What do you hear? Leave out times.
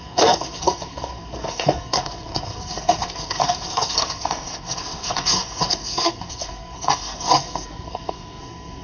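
Packaging around an autographed baseball being handled and opened by hand: crinkling and rustling, broken by several sharp clicks and snaps.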